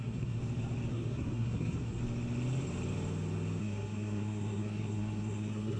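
Ford Bronco's V8 engine running steadily at idle; its note shifts to a different pitch about three seconds in.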